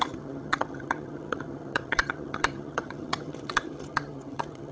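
A spoon stirring cornstarch slurry in a small plastic container, giving irregular light clicks and taps, a few a second.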